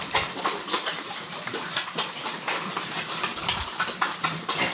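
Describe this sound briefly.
Pig grunting and moving in its concrete pen, with many short, scattered clicks and rustles.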